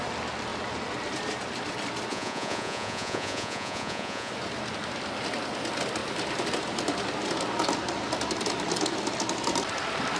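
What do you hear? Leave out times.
A large-scale garden-railway model freight train rolling past.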